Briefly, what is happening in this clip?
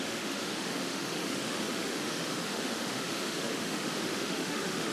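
Rushing water of a mountain river in a gorge, a steady noise that grows gradually louder.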